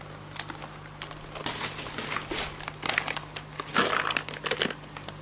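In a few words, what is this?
plastic wrapper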